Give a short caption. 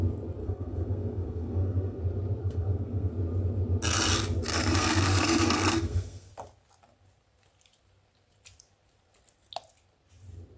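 Electric potter's wheel motor running with a steady low hum while a jug is thrown.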